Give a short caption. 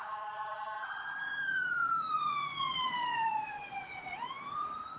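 Emergency-vehicle sirens.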